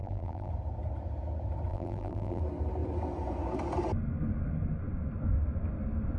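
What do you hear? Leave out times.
D19E diesel-electric locomotive approaching on the rails: a low, steady engine rumble that grows steadily louder as it closes in.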